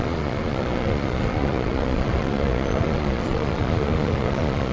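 Busy exhibition-hall ambience: a steady low rumble mixed with the indistinct murmur of many voices.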